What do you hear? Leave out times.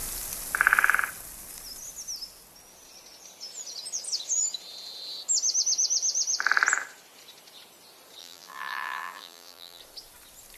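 Frogs croaking.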